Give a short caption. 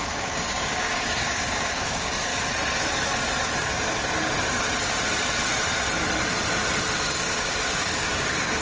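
Rebuilt Merchant Navy 4-6-2 steam locomotive No. 35005 working slowly past with a loud, steady hiss of steam.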